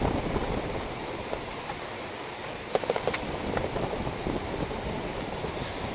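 Sierra Victorian Copy 52-inch ceiling fan with an Emerson K55 motor running: a steady, low rushing whoosh of the turning blades and motor, with a few light clicks about halfway through.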